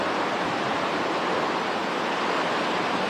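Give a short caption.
Hurricane wind and heavy rain blowing as a steady rushing noise, with gusts now and then buffeting the microphone in low thumps.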